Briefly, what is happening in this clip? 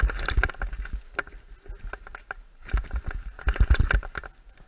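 A mountain bike riding fast down a rough dirt and rock singletrack, heard from the rider's own camera. Dense rattling and knocking from the bike over bumps and low rumbling buffeting.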